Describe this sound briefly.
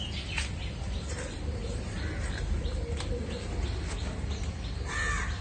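Garden birds chirping, with crows cawing in short runs of repeated calls several times, over a steady low hum.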